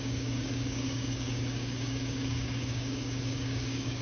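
Ground-beef patties and diced onion sizzling steadily in a frying pan, over a constant low hum.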